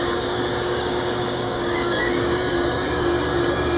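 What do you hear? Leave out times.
ORD Bot 3D printer printing. Its stepper motors whine in steady tones whose pitch glides up and down as the moves speed up and slow down.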